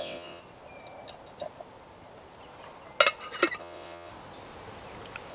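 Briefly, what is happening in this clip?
Metal cookware clinking and clattering as chopped potatoes and a pot lid are handled.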